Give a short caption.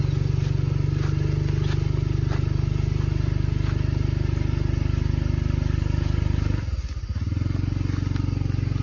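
Small motorbike engine running steadily under load as it tows a heavy log at low speed.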